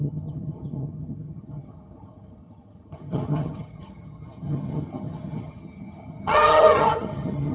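Electric suburban train arriving at a station platform, its wheels rumbling and clacking over the rails in uneven surges, then a short horn blast of about half a second near the end, the loudest sound. A faint steady whine follows the horn.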